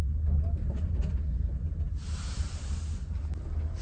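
Steady low rumble inside a car on the road. A hiss comes over it about two seconds in, lasting about a second, and again briefly near the end.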